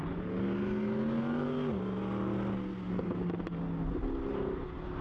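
Mercedes-Benz SLS AMG's V8 engine running hard under acceleration, its pitch climbing and then dropping suddenly about one and a half seconds in before holding fairly steady.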